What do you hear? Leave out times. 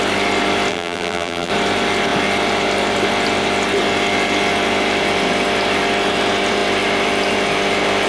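Aquarium filter pump running steadily: a constant hum with water trickling.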